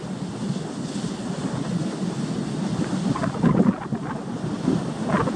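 Sea surf breaking and washing over a rocky shore, with wind rumbling on the microphone. The surf swells louder about three and a half seconds in and again near the end.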